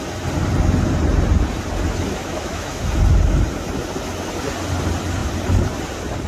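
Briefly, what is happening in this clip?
Wind buffeting the microphone over the rush of churning sea and boat wake.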